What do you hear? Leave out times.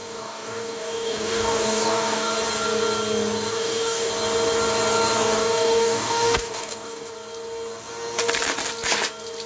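Bissell PowerForce Compact upright vacuum cleaner running on carpet: a steady motor whine that swells and fades as it is pushed back and forth, with sharp crunches and clatters as it sucks up buttons and bits of debris.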